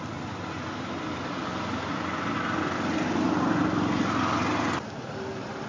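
A passing motor vehicle's engine, a steady rumble growing gradually louder, cut off abruptly about four and a half seconds in.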